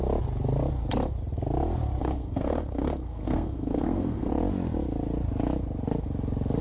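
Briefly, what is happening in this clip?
A KTM 350 XC-F four-stroke single-cylinder dirt bike engine being ridden, its pitch rising and falling again and again as the throttle is opened and closed. Frequent clattering knocks come from the bike working over rough ground.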